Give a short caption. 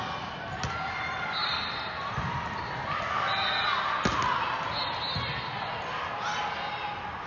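Indoor volleyball play in a large, echoing hall: the ball struck several times, sharp and separate, amid the voices of players and spectators.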